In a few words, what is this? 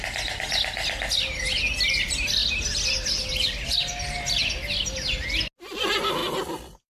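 birds, pony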